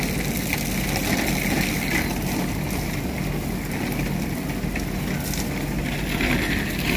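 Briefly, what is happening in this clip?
Water jetting from a garden hose and pattering onto the leaves of potted plants, a steady hiss.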